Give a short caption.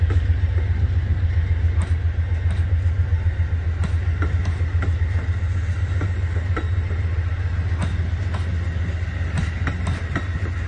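Freight train passing close by: a deep, steady rumble.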